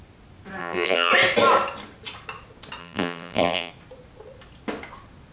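A man gagging and coughing on a mouthful of food he finds disgusting: one long, loud retching cough about half a second in, then a string of shorter coughs.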